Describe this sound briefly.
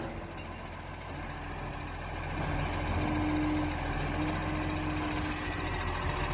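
Iveco Acco side-loader garbage truck's diesel engine running as it pulls up and stops.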